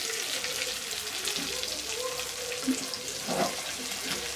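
Masala-coated seer fish (vanjaram) steaks shallow-frying in oil on a black iron tawa, sizzling steadily.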